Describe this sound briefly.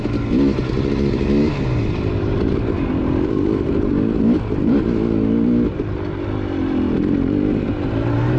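KTM 250 dirt bike engine working through rough singletrack.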